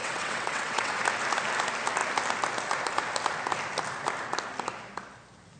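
Audience applauding, the clapping dying away about five seconds in.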